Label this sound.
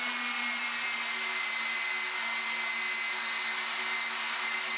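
belt sander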